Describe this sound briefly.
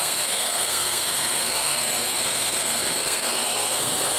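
Parrot AR.Drone 2.0 quadcopter's four electric motors and propellers whining steadily as it hovers, the pitch wavering up and down as the motors adjust speed.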